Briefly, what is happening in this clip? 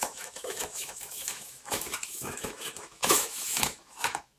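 A cardboard retail box being handled and opened.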